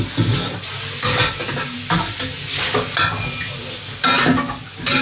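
Metal cookware being handled at a kitchen sink: a metal colander or pan knocks and scrapes against the sink several times, each knock ringing briefly, over a steady hiss.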